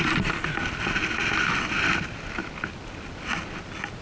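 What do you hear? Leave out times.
A cast with a baitcasting fishing reel.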